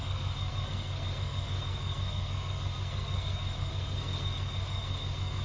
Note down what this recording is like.
XY stereo recording - noisy powerplant on the way to the beachside. ZoomH2n